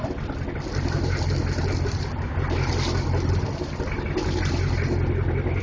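Fuel-injected PCM 6.0L V-8 inboard engine of a wooden runabout running steadily at idle, a low even rumble, with a hiss that comes and goes every second or so.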